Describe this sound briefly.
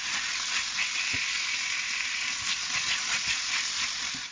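Minced pork, bell pepper and corn sizzling in a frying pan as they are stirred with a wooden spatula, with scattered scrapes and light knocks of the spatula.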